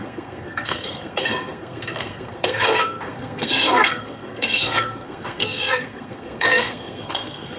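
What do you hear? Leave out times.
A metal spoon scraping and clinking against steel cookware as chopped fried nuts are moved and stirred.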